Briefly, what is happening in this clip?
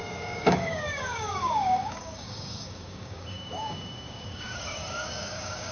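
The electric hydraulic pump of a 24-volt Haulotte 5533A towable boom lift, running as the boom is lowered.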